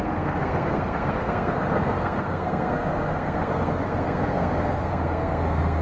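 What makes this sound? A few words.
bulldozer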